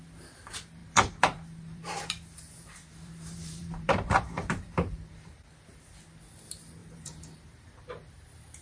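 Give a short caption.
Scattered, irregular clicks and knocks of hand tools and a long metal bar against engine parts during serpentine belt work.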